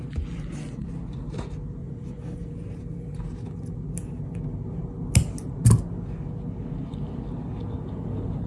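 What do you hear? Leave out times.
Scissors snipping wool yarn during hand repair of a worn rug pile: a sharp snip.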